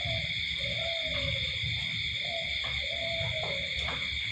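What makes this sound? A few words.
animal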